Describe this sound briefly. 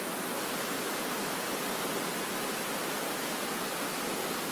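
Steady rush of a fast, shallow river running over rocks in white-water rapids, an even hiss with no breaks.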